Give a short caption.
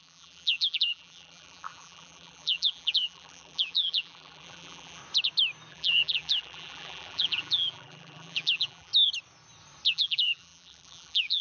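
Young black-capped white-eye singing: short, sharp, high chirps that sweep downward, given in quick clusters of two to four with brief pauses between.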